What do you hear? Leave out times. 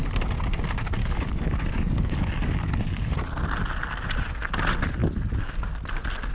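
Wind buffeting the GoPro's microphone on a mountain-bike descent, mixed with the rattle and knocks of the bike and tyres over rough trail.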